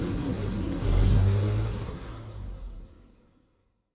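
A car passing in the street, a low rumble that swells about a second in and then fades away.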